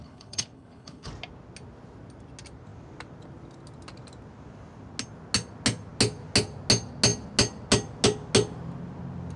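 Hammer driving a steel rod into a wax-packed crankshaft pilot bearing bore. After a few scattered knocks, about eleven quick, sharp metal strikes ring out, about three a second. Each blow uses the trapped wax as a hydraulic ram to push the pilot bearing out of the crankshaft.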